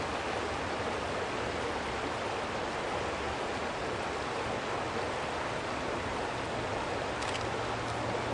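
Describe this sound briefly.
River water rushing steadily over rocks in shallow rapids.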